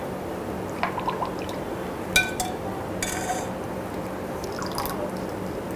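Thick lemon syrup ladled into a glass of ice cubes: soft dripping and pouring, with a few small clinks of the ladle against glass and ice, the loudest about two seconds in.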